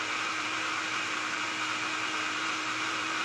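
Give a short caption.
Single-serve personal blender's motor running steadily, blending a berry, yogurt and apple-juice smoothie.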